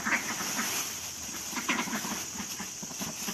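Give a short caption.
Hungry domestic ducks quacking loudly and repeatedly in a flock as they wait for and get their feed.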